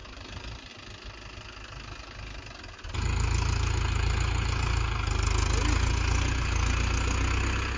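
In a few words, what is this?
tractor engine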